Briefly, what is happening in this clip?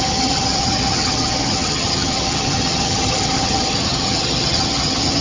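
Steady machine noise of a running rubber hose extrusion line: a constant hiss and hum, with a mid-pitched whine that fades in and out.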